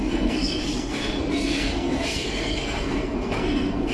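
Rail shuttle train carrying road coaches running, heard from inside its carriage: a steady rumble of wheels on track with a constant low hum and hiss.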